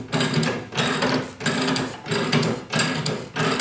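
Motorcycle lift being lowered in short, even mechanical strokes, about two a second, each a clatter over a low hum.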